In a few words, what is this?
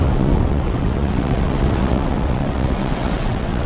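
ocean waves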